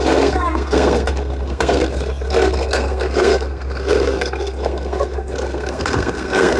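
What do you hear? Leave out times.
Plastic toy push mower clicking and rattling as it is rolled over patio pavers, with voices in the background.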